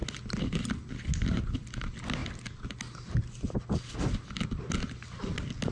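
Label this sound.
puppy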